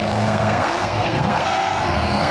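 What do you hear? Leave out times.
A supercharged, alcohol-fuelled Holden HK GTS Monaro engine held at high revs through a burnout.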